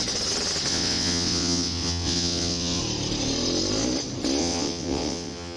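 An engine running and being revved, its pitch rising and falling several times.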